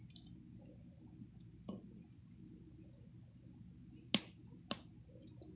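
Two sharp clicks about half a second apart near the middle, with fainter clicks earlier, over a low steady hum.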